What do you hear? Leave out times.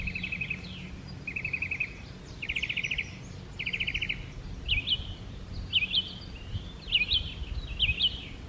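Songbirds singing.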